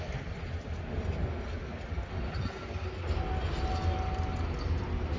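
Steady low rumble with no speech, and a faint thin tone that comes in for about a second around three and a half seconds in.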